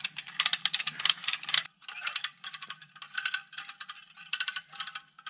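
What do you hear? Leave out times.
Hand-operated ratchet winch being cranked.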